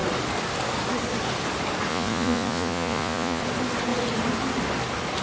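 Steady rain falling on wet ground, with a faint low drone underneath that comes and goes.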